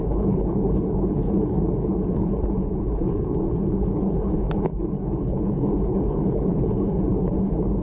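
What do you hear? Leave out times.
Steady wind rush and rumble on the microphone of a camera mounted on a road bicycle climbing at about 23 to 30 km/h, with scattered faint clicks.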